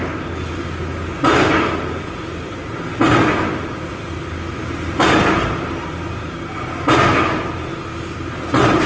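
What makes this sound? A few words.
construction machinery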